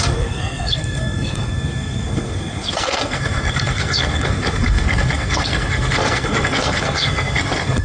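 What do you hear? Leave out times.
Scattered light clicks and rustles of cracked walnut shells and kernels being picked over by hand.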